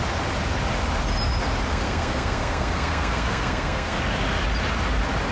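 Steady low outdoor background rumble with a faint hiss, and a single short click right at the start.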